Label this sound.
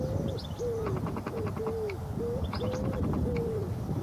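bird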